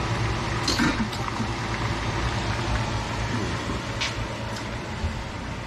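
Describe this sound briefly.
Squid adobo simmering in a skillet: a steady bubbling hiss over a low hum, with a few light clicks.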